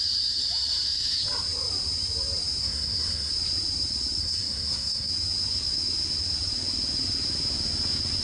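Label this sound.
insects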